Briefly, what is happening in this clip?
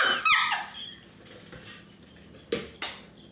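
A woman's high-pitched, squealing laugh in four loud bursts.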